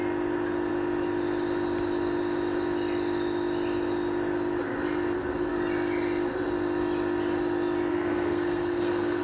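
A steady hum with one held low tone, unchanging in level throughout.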